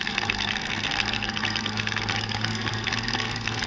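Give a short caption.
Motor scooter's engine running steadily at cruising speed, a fairly even hum. Wind and road rush over it swells and fades several times.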